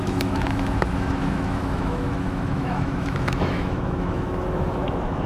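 Motorcycle workshop background: a steady low hum that slowly fades, with a few sharp clicks and taps.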